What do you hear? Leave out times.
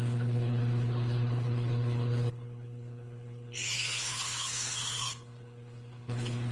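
Emco metal lathe: a steady hum, a quieter pause with a short hiss.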